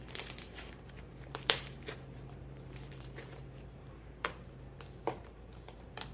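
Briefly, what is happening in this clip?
Dried crust of iceberg slime crackling and crunching as hands squeeze and break it: many short, irregular crackles, some sharper and louder, over a faint steady low hum.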